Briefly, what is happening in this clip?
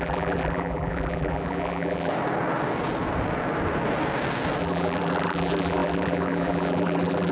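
Lockheed Martin F-22 Raptor's twin Pratt & Whitney F119 turbofan engines in flight as the jet passes overhead.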